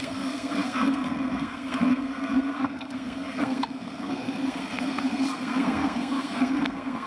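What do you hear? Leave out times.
Wind and road noise on a bike-mounted action camera riding in a group of road cyclists: a loud, steady rush with a constant low drone underneath.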